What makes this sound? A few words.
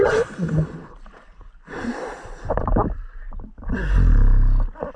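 underwater bubbles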